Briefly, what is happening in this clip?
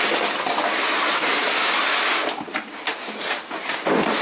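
A sheet-metal furnace filter rack being slid out of its cardboard box.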